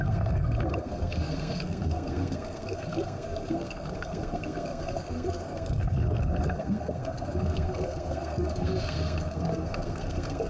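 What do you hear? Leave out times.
Underwater sound on a scuba dive.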